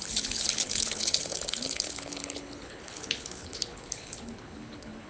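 Water pouring and splashing, heaviest for the first two seconds or so, then thinning out to scattered drips.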